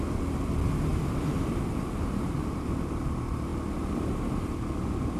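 Suzuki DR-Z400S single-cylinder four-stroke engine running steadily at cruising speed while the bike rides along, the sound holding even with no revving.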